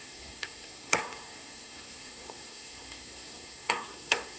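A utensil knocking against a stainless steel cooking pot four times, each knock making the pot ring briefly, the second the loudest. Under it a faint steady sizzle from the pot of black beans.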